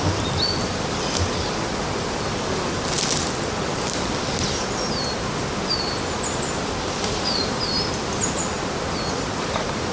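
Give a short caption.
Forest ambience: a steady hum of insects with short high bird chirps scattered throughout. A few sharp knocks and rustles come from gear being handled.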